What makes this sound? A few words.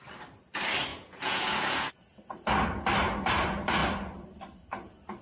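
power drill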